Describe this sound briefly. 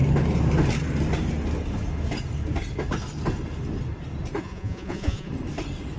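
Passenger coaches rolling past on the station loop line, their wheels clacking irregularly over rail joints over a low rumble, as the train brakes toward a stop.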